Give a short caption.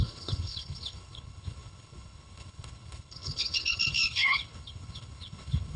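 Red-wattled lapwing (titehri) calling.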